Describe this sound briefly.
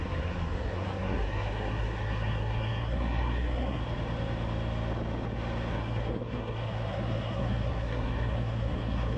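CAT C15 diesel in a 2006 Peterbilt 379 running under light throttle.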